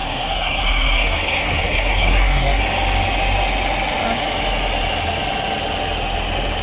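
Radio-controlled rowing boat's small motor and oar mechanism whirring steadily, over a low fluctuating rumble, a little louder about two and a half seconds in.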